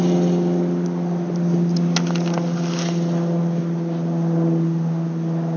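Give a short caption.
A steady hum at one unchanging pitch, with a few faint clicks over it.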